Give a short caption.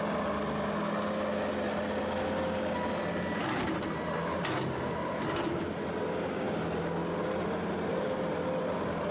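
Bobcat S650 skid steer's 74 hp turbo diesel engine running steadily at working throttle while the loader dumps and digs dirt.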